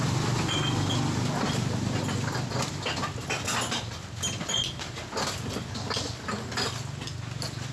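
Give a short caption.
Metal spoons and forks clinking and scraping against ceramic bowls and plates during a meal.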